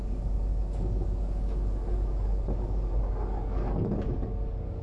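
Toden 7700 series tram standing at a stop with a steady hum from its equipment while its passenger door slides shut, about three to four seconds in. Near the end comes a sharp metallic click with a brief ring.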